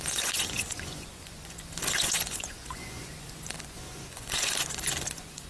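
Small songbird bathing in a shallow bird bath: three short bouts of wing-fluttering splashes, about two seconds apart.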